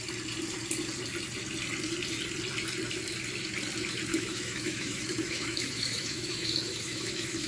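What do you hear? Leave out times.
Steady running water, with a low hum underneath.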